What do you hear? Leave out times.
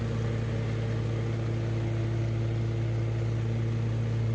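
Stand-on zero-turn mower's engine running steadily at a constant speed while mowing grass: an even, unbroken hum.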